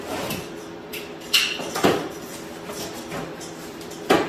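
Box cutter slicing through the packing tape and cardboard of a long shipping box, with scraping and about four sharp knocks as the box is handled.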